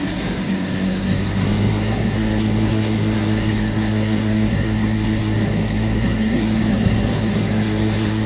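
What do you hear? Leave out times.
Honda Tact 50cc scooter engine running steadily under throttle on a climb.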